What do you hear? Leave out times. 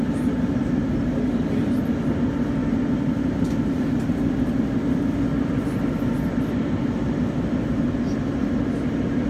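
Steady low hum and rumble inside an Em-series (81-501) metro car standing at a station.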